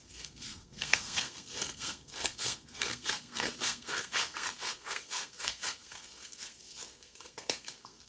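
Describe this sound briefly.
Scissors cutting through the top edge of a padded paper mailer.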